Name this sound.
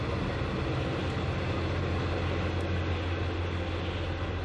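diesel locomotive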